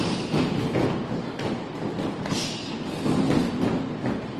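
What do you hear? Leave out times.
Gloved punches and bare-foot kicks landing on a freestanding XXL heavy bag: a long series of thuds and slaps, coming in quick flurries with short gaps between combinations.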